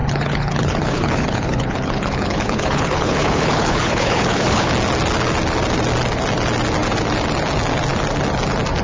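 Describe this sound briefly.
Car engine and road noise heard from inside the cabin, loud and distorted on an over-sensitive microphone.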